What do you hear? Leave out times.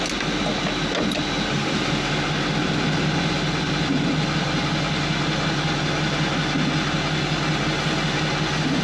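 Car engine idling.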